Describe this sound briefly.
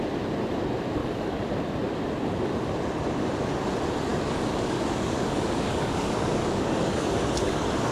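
Swift river water rushing steadily over rocks and a small cascade.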